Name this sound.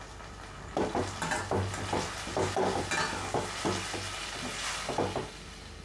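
spatula stirring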